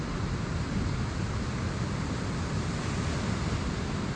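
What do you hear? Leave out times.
Ocean surf washing onto the beach under a steady wind.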